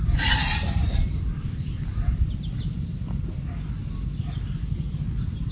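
Outdoor ambience: small birds chirping many times over a steady low rumble of background noise. A brief rustling hiss about half a second in.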